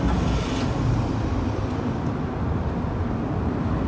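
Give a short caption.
Street traffic: a vehicle engine running steadily.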